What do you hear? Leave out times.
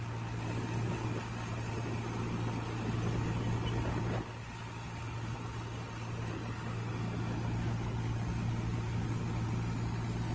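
Powertrac Euro 50 tractor's three-cylinder diesel engine running steadily at road speed, a constant low drone.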